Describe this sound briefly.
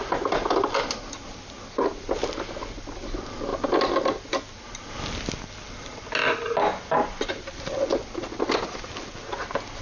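Hand screwdriver working screws out of the plastic case of a CyberPower UPS: scattered small clicks, scrapes and knocks as the case is handled.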